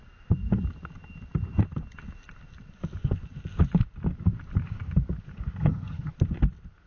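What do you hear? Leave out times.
Irregular thumps, knocks and rope rubbing as a tree climber pulls and handles his climbing rope around the trunk and shifts his weight in the tree, picked up close by a body-worn camera.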